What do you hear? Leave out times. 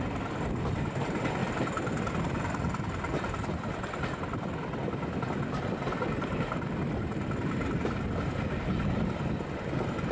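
Class 205 'Thumper' diesel-electric multiple unit on the move, its English Electric four-cylinder diesel and wheels on the rails making a steady running noise.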